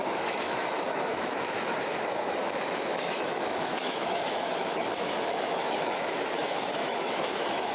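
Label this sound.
train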